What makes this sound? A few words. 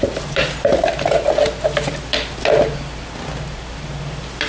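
spatula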